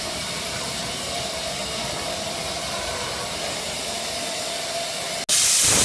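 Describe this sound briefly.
Steam hissing steadily from the Romney, Hythe & Dymchurch Railway's No. 8 Hurricane, a 15-inch-gauge 4-6-2 steam locomotive in light steam. The steady hiss is broken by four louder blasts of steam from the open cylinder drain cocks.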